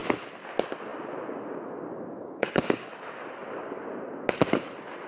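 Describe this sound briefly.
A 25-shot, 1-inch (25 mm) consumer firework cake firing shot after shot.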